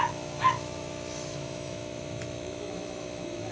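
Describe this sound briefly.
A small dog yipping.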